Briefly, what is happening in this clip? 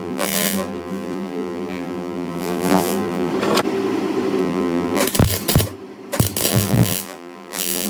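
Electric arc welding on a steel spotlight bracket.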